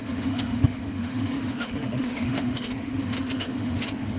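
Canned sardines in tomato sauce simmering in a steel wok, the bubbling sauce giving scattered small pops and ticks over a steady low hum.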